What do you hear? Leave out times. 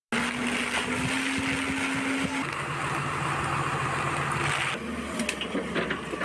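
Diesel engines of excavators and dump trucks running under load, a steady hum over a dense noisy rumble.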